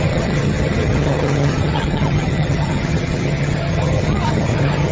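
Boeing 787 jet engines at takeoff power: a steady, loud rumble as the airliner accelerates down the runway and lifts off.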